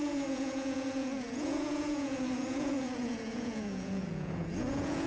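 Brushless motors of a Storm SD250 FPV quadcopter whining, picked up by its onboard camera. The pitch wavers with the motor speed, sinks for a second or so about three seconds in, then jumps sharply back up near the end as the motors spin up again.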